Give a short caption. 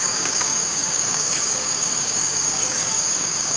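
A steady, high-pitched drone of insects in the surrounding trees, with a few faint ticks.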